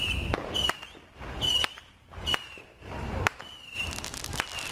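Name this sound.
firecracker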